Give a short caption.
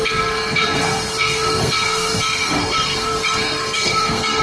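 Steam locomotive No. 734 hissing steam continuously as it creeps onto a turntable, a steady loud hiss with several high, unchanging tones running through it.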